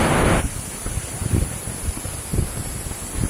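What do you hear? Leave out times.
Steady rushing noise of wind on the microphone.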